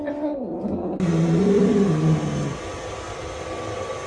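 Sphynx cat yowling in protest at its bath: a drawn-out call at the start, then a second long, low yowl that rises and falls. About a second in, a steady hiss comes in under it.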